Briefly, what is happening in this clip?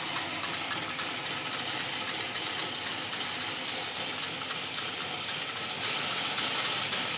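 Betel nuts tumbling in a polishing machine: a dense, steady rushing rattle of hard nuts churning against each other and the machine.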